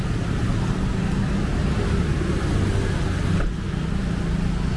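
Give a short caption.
Steady city road traffic, cars and motorcycles running past.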